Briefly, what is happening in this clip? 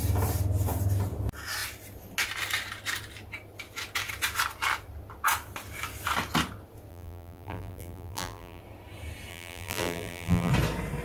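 A metal baking pan being handled and greased by hand.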